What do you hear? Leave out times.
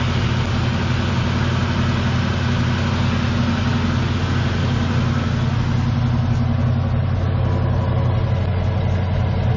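1973 Mustang's 302 V8 idling steadily soon after a cold start, heard from beside the car through its 2 1/4-inch aluminized exhaust with turbo mufflers and an H-pipe.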